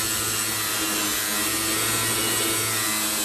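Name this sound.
angle grinder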